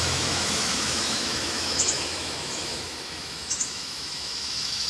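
Outdoor garden ambience: a steady wash of background noise with a low hum that fades out in the first second, and a few short, high bird chirps about two and four seconds in.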